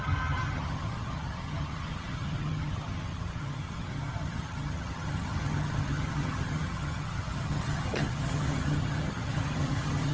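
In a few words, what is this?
vehicle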